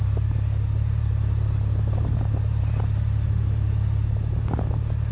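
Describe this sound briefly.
Motorcycle engines idling.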